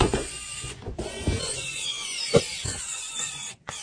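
Small pen-style cordless electric screwdriver running and driving a screw, a whirring motor whine that wavers in pitch, with a few clicks. It cuts off suddenly near the end and starts again briefly.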